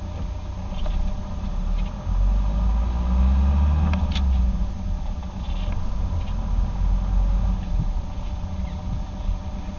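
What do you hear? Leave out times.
Car running, heard from inside the cabin: a steady low engine and road rumble.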